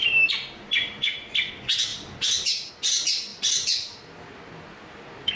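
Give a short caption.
Long-tailed shrike singing.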